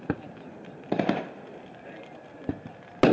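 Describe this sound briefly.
Aerial fireworks shells bursting: a faint bang.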